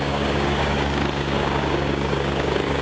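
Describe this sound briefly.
Agusta A109 twin-turbine air-ambulance helicopter running on the ground with its rotors turning before lift-off.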